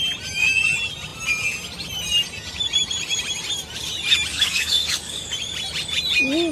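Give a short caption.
A dense chorus of many small birds chirping and chattering, the calls overlapping one another.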